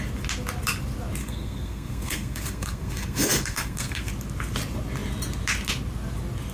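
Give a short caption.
Scattered light clicks and plastic-bag crinkling from small things being handled.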